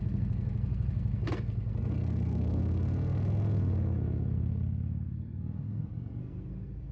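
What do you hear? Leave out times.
Motorcycle engine running.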